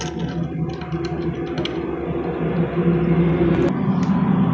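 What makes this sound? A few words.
vehicle engine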